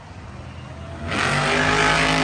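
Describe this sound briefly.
Megalodon monster truck's supercharged V8 engine: two short blips of throttle.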